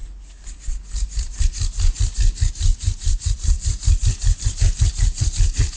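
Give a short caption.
A thin wooden stick twirled back and forth between the palms, spinning a paper figure.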